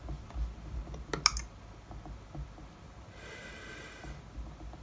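Computer mouse button clicked once about one and a half seconds in: a sharp press followed quickly by the release. A faint high-pitched tone follows for about a second, over quiet room noise.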